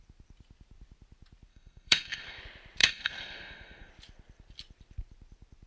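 Two shotgun shots a little under a second apart, each followed by an echo that trails off, with a few faint clicks after.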